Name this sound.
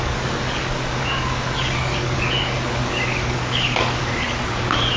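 tennis ball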